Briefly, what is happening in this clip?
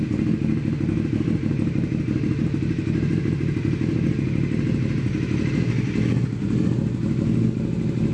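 Aprilia Shiver 750's 90-degree V-twin engine idling steadily through twin SC-Project aftermarket mufflers, warming up.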